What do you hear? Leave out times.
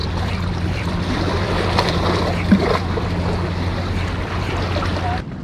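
A boat's motor running with a steady low hum over water lapping and wind.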